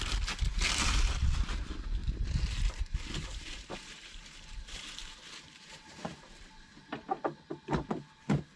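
Plastic bread bag rustling as it is handled and closed, over wind rumbling on the microphone. Then it goes quieter, and near the end come a handful of light clicks and one sharp knock.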